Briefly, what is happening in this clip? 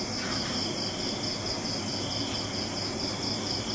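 Insects chirping steadily.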